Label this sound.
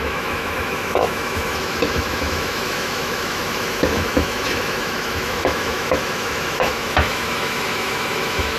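cooking pot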